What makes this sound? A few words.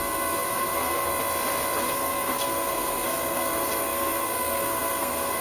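fuel pump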